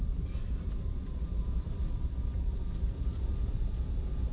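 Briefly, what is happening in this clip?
Cabin noise inside an Embraer 190 rolling on the ground after landing: a steady low rumble of the wheels and airframe, with a steady high tone and the GE CF34 engines' whine slowly falling in pitch as they spool down.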